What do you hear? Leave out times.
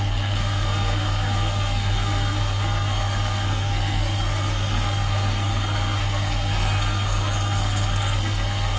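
Milling machine motor and spindle running steadily, turning a 1/8-inch drill as it feeds down through a steel flywheel into the crankshaft beneath.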